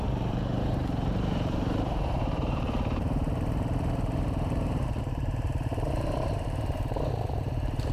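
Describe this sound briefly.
Husqvarna FE 501 single-cylinder four-stroke enduro engine running under way off-road, its pitch rising and falling as the rider works the throttle.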